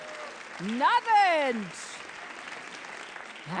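Studio audience applauding while a woman lets out one long, drawn-out vocal call that rises and falls in pitch about a second in, and a short "ah" near the end.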